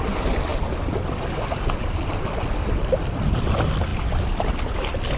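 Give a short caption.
Wind buffeting the microphone over small waves lapping and splashing against jetty rocks.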